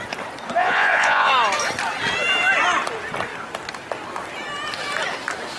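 People shouting out on a baseball field, with wordless calls that rise and fall in pitch. The loudest calls come in the first half, with a shorter one near the end.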